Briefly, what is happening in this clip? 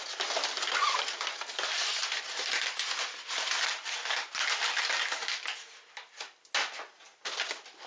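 Cardboard box being opened and crumpled brown kraft packing paper crinkling and rustling as it is handled and lifted out.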